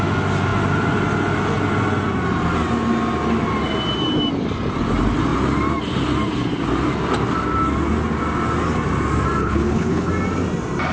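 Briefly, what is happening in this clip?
Wheel loader diesel engines working sand, running steadily and revving up and down as the bucket is pushed into the sand and moved.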